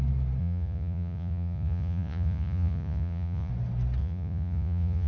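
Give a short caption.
Hyundai Galloper SUV driving slowly over a rough dirt track, heard from inside the cabin: a deep, steady engine and road rumble.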